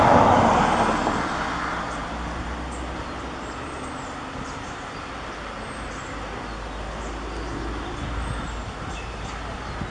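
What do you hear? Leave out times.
Emergency vehicle siren wailing.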